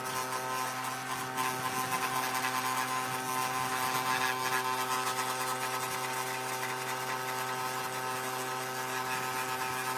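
Table saw motor running steadily: an even machine hum with no heavy cutting load on it.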